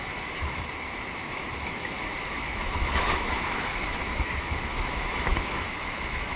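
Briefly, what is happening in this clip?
Rushing whitewater of a flooded river running through rapids around a kayak, a steady wash of water noise.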